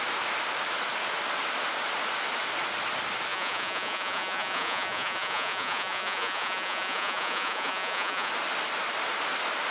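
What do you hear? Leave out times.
Heavy thunderstorm rain pouring down steadily, an even hiss with no breaks.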